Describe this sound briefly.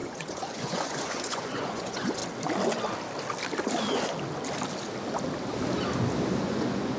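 Sea water sloshing and lapping around a paddled sea kayak, with irregular splashes from paddle strokes and swell washing against the rocks alongside.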